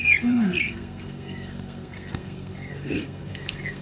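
Indian peafowl chick peeping: short, thin arched peeps that repeat about twice a second.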